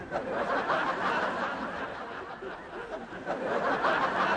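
Studio audience laughing together, a long laugh that eases off a little in the middle and swells again about three and a half seconds in.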